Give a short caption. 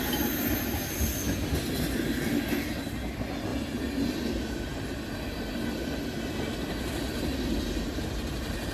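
Freight train rolling past at close range: a steady rumble and clatter of tank cars and boxcars on the rails.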